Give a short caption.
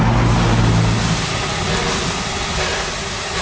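Diesel engine of a Queensland Rail 2000 Class railmotor running as the railcar pulls away.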